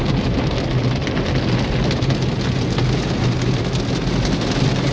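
Automatic car wash water jets pelting the car's windows and body, heard from inside the cabin as a steady, dense rain-like drumming and hiss, with a low steady hum underneath.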